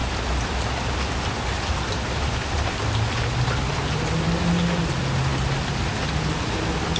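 Steady hiss of background noise, with a few faint crinkles and ticks as a vinyl decal on transfer tape is handled. A faint low hum comes in about halfway through.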